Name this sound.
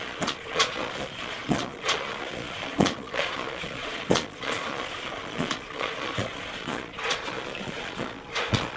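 rooster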